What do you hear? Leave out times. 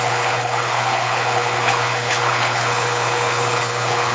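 Lionel No. 464 operating saw mill running: its vibrating conveyor gives a steady electric hum under a constant buzzing rattle as it shakes the log through the mill.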